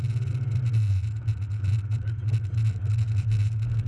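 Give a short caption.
Rally car's engine running hard under load, heard from inside the cabin over a steady haze of road and tyre noise on snow.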